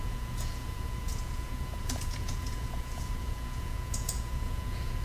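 Typing on a computer keyboard: a scattered handful of quiet keystrokes, over a faint steady electrical whine.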